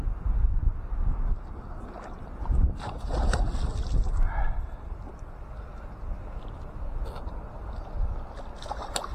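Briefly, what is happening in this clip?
Water sloshing and gurgling around a float tube, with scattered knocks and clicks from handling gear.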